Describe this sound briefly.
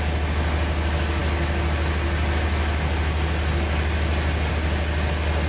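Large vertical band sawmill running steadily, a loud low hum with a broad hiss over it.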